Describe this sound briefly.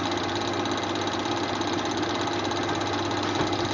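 Film projector running.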